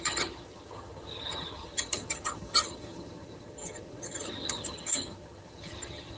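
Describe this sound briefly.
Scattered light metallic clicks and knocks, some in quick runs of three or four, from a hand working the small fittings on the headstock of a Schaublin 102 lathe.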